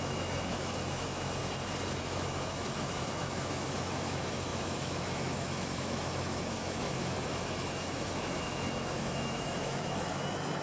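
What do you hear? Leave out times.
AgustaWestland AW109 twin-turbine helicopter on the ground during start-up: a high turbine whine over a steady rush of rotor and engine noise.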